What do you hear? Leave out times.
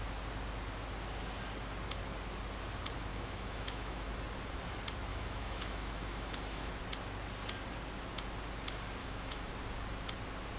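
Touchscreen keyboard key-press clicks on an HTC Magic phone: about seventeen short, high clicks at an uneven typing pace, one per key tapped, over near-silent room tone.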